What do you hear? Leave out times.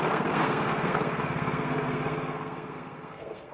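A small engine running steadily with a fast, even pulse.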